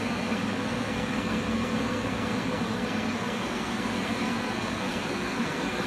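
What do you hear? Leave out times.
Steady whirring hum of the cooling fans of laser test equipment, even and unchanging, with a low hum underneath and a faint thin high whine.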